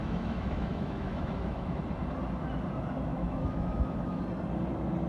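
Steady low rumble of the Argo Lawu passenger train running away into the distance, with one short thump about four seconds in.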